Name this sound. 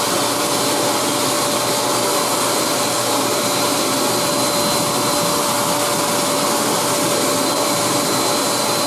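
hair dryer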